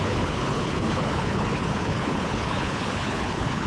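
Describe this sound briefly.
Sea surf surging and breaking against a rocky shoreline, a steady heavy wash of water, with wind buffeting the microphone.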